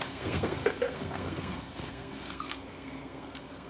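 A person chewing and eating with small mouth sounds in the first two seconds, followed by a few light clicks.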